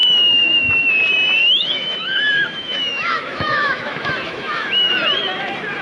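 A long, high whistle lasting about two seconds that dips slightly and then rises sharply in pitch at its end, with a shorter whistle later and shouting voices from the pitch around it.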